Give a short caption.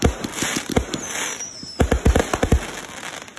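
Consumer firework cakes firing in rapid volleys of sharp pops as shots launch and break overhead.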